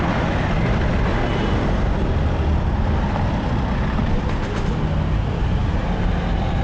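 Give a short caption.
Road traffic on a city street.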